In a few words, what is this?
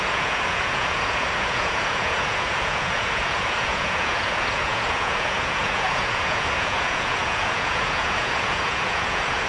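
ambient noise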